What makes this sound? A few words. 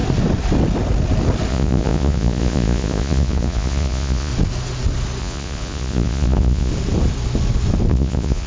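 wind noise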